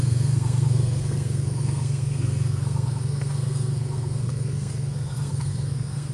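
A steady low hum, like a motor running somewhere near, with faint steady high-pitched tones above it and a few soft ticks.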